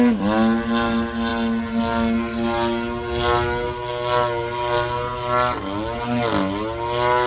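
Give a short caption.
GP76 engine turning a 24x9 Falcon propeller on a 92-inch Laser 200 RC aerobatic plane in flight. Its note drops and climbs in pitch again and again.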